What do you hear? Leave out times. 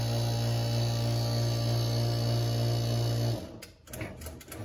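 The electric hydraulic pump of a 55-ton shop press hums steadily while the ram presses a camshaft timing gear and retainer onto the camshaft.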